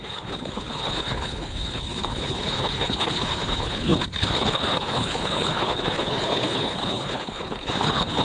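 Splitboard sliding and scraping over hard-packed snow on a downhill run, a steady rushing noise mixed with wind buffeting the camera microphone, dipping briefly about four seconds in.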